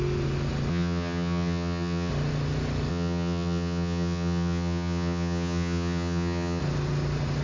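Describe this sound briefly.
Polaris ATV engine running while riding, heard close up from the handlebars.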